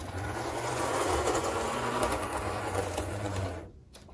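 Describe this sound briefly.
HO-scale Bowser PCC streetcar running along the layout track, its small motor and freshly rebuilt gear drive, which had been seized, giving a steady mechanical whir.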